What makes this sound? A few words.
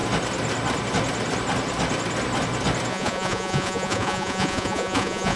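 photocopier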